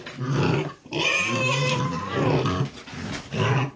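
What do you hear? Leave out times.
Cats growling and grunting over and over in low, pig-like phrases, with now and then a rising, yowl-like cry.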